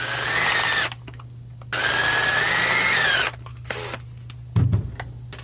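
Cordless drill running in several bursts of about one to one and a half seconds, with one very short blip, its motor whine rising slightly in pitch as it works, and small clicks of handling between bursts, while a light-dimmer switch is being taken apart.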